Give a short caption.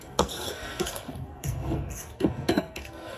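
Dishes and cutlery clinking and clattering as they are handled, a string of short sharp knocks.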